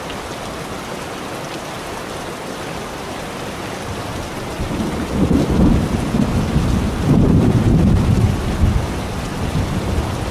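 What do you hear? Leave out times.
Steady rain with thunder rumbling.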